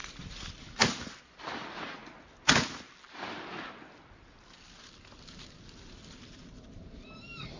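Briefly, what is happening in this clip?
Three shotgun shots, each with a short echo after it.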